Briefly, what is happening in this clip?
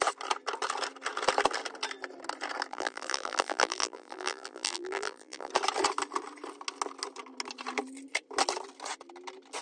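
Screws being backed out of a countertop ice maker's metal and plastic housing with a cordless impact driver and a screwdriver, in short irregular spurts, amid clicks and rattles of screws and loosened panels being handled. A faint steady hum runs underneath.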